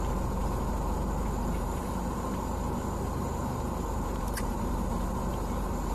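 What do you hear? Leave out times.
Steady low rumble of a car idling, heard from inside the cabin, with a few faint clicks.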